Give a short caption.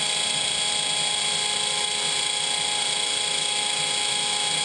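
Homemade gas turbine running steadily with the gas fully open on both tanks: a steady high whine of several fixed tones over a rushing hiss.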